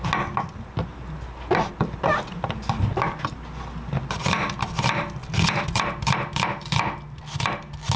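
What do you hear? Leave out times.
Chef's knife slicing bell peppers and onion on a wooden cutting board.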